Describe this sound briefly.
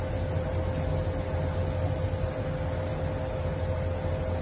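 Steady flight-deck noise of an Airbus A220 in flight on approach: an even rush of air over a low rumble, with a steady hum running through it.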